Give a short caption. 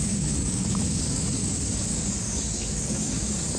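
Outdoor background noise: a steady low rumble with a constant high-pitched hiss over it, and a few faint ticks.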